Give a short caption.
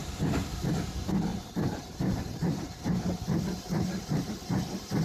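Steam locomotive working hard.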